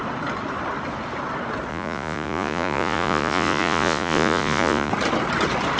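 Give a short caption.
Ice skates scraping and carving across a rink, with a few short clacks of sticks and puck.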